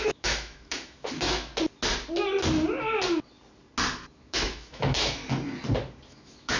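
A series of sharp, irregular thuds, a few a second, with a short stretch of a child's voice with a wavering pitch near the middle.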